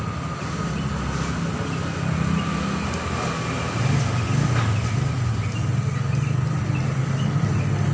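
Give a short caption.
A vehicle engine running with a steady low hum that slowly grows louder.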